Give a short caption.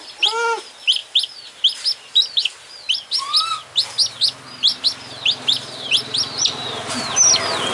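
A wet baby chick, just out of the water and being rubbed dry in a cloth, peeping loudly and without pause.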